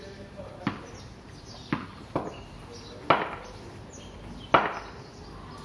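A cricket bat tapped on a hard tiled floor: six sharp knocks at uneven intervals about a second apart, the last two the loudest.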